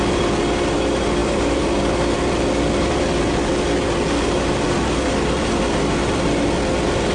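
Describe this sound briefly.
Outboard motors running steadily at cruising speed on a fast-moving motorboat, with the rush of the churning wake and wind over the water.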